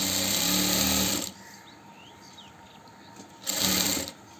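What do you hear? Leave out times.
Electric sewing machine running in three short stitching bursts.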